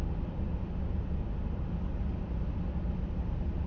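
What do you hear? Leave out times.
Steady low rumble of a car on the move, engine and road noise running evenly without a break.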